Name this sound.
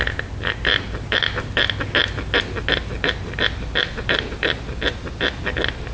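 piston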